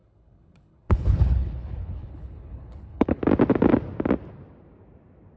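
Aerial fireworks: a shell bursts with a loud boom about a second in, its rumble fading away, then a rapid string of sharp cracks from a cluster of small bursts about two seconds later.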